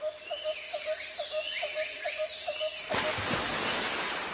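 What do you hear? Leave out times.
Countryside ambience of birds and insects.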